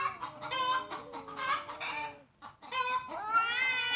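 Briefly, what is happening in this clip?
Domestic cats in a fighting standoff yowling at each other: long, wavering, baby-like howls that rise and fall, several drawn-out calls with short pauses between. This is an aggressive warning before a cat fight.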